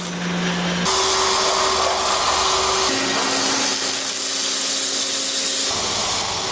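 Machine noise from a robotic truck-frame welding line: steady hissing over a hum. The sound changes abruptly three times, each time to a different steady hum.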